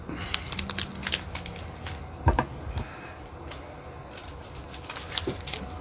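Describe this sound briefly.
Trading card pack wrappers being opened and crinkled while cards are handled: a run of light crackling and tearing, with a few sharp snaps.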